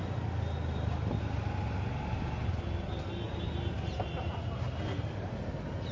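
Motorcycle engine running under way with street traffic noise around it, a steady low rumble throughout. A few faint short high squeals sound over it.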